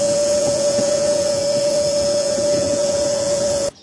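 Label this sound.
vacuum cleaner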